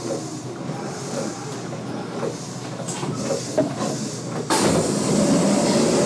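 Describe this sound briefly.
Kintetsu 9200 series field-chopper-controlled electric train, heard on board as it brakes into a station.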